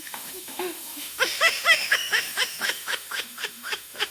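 A person laughing: a quick run of short, high-pitched giggles, about four or five a second, starting about one and a half seconds in and tailing off near the end.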